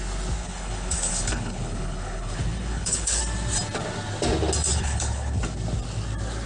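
A metal spatula stirring and scraping cut water lily stems around a kadai, with a few sharper scrapes against the metal. Under it there is a light sizzle from the stems frying in hot mustard oil over a high flame.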